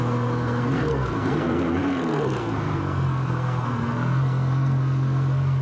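Ski-Doo MXZ Blizzard's 600 H.O. E-TEC two-stroke twin running. About a second in it revs briefly up and back down, then settles into a steady idle.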